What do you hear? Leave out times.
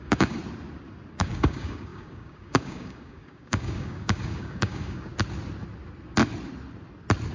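Fireworks display.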